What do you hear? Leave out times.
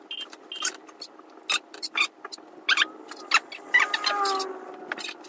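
Light, scattered rustles and clicks of a thin white cord being handled.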